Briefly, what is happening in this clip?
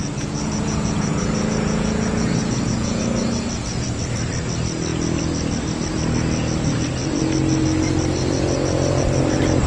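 Crickets chirping in a steady, fast pulsing trill, over lower held tones that shift in pitch in steps.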